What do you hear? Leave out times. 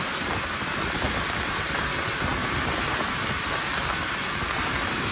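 Steady hiss and rumble of machinery on a tile factory's packing line, with a few short clicks and knocks.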